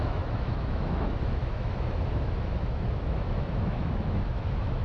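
Sea wind buffeting the microphone with a steady low rumble, with ocean surf washing behind it.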